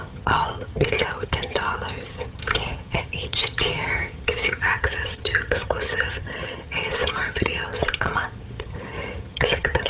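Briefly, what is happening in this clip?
A person whispering close to the microphone in short phrases, with small clicks between them.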